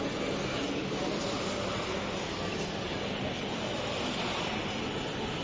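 Steady mechanical noise with a faint low hum from a running sheet-metal cutting machine.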